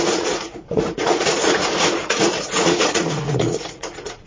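A handful of small symbol dice rattling as they are shaken inside a hat: a dense clatter that breaks off briefly about a second in and dies away near the end.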